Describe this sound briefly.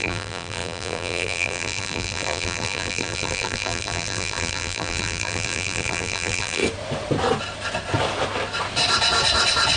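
A strip of sandpaper is pulled back and forth around a wooden hammer handle, making a steady dry rubbing sound. It runs in long stretches with a couple of short pauses.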